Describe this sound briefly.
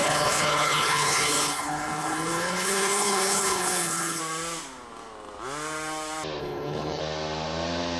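The 26cc two-stroke petrol engine of a 1/5-scale Rovan RC sport truck running at speed, its pitch repeatedly rising under throttle and dropping away.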